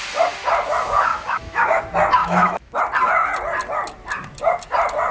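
Small dogs barking and yapping in quick, repeated bursts, with a brief break about two and a half seconds in.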